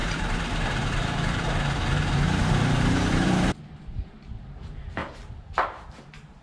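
A loud, steady mechanical rumble, engine-like, with a low hum whose pitch rises just before it cuts off abruptly about three and a half seconds in. After that come a few light clicks and taps.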